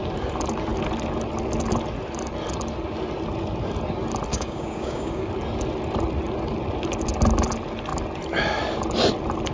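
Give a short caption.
Bicycle ridden along a tarmac cycle path: steady tyre and drivetrain noise with frequent clicks and rattles from the bike.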